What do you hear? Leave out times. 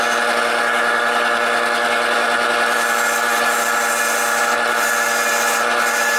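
Drill press turning a wooden block while a hand chisel carves it: the steady hum of the spinning machine under the rough, hissing scrape of the chisel edge cutting the wood.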